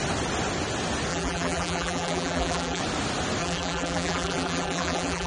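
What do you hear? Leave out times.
Waterfall: a steady, loud rush of falling water with no breaks.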